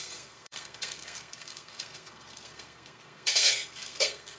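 Nuts poured from a plastic packet onto a steel plate: crinkling plastic and small hard pieces clattering on metal, in a few short bursts, the loudest about three and a half seconds in and another just after four seconds.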